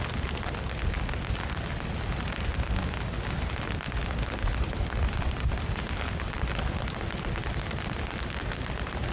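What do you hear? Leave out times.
Rain pattering steadily, with many small sharp drop clicks over a low rumble.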